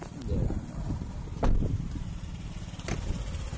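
Car engine and road noise as heard from inside the cabin: a steady low rumble, with a couple of sharp knocks, the loudest about one and a half seconds in.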